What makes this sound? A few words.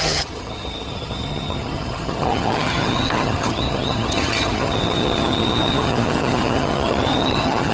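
power saw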